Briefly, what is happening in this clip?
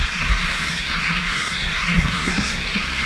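Cheap cordless dog hair trimmer running with a steady electric buzz as it is worked over chest hair.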